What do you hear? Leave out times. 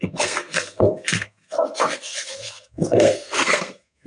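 Soft bread dough being kneaded by hand in a bowl.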